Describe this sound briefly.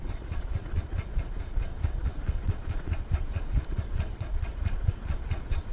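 Spinning reel cranked steadily.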